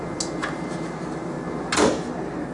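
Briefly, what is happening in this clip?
Jam-access section of a Kyocera TASKalfa copier being pushed back into the machine and closed.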